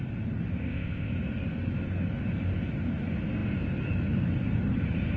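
Jet airliner engines in flight: a steady low rumble with a faint high turbine whine, growing slightly louder.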